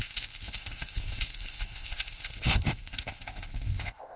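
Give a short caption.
Underwater reef ambience: a dense crackle of small clicks over a low rumble.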